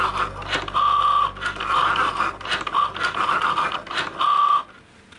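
Cricut Joy cutting machine at work, its motors whining in short stop-start bursts as the blade carriage shuttles across and cuts a sheet of Tamiya masking paper. The running stops about a second before the end, followed by a single faint click.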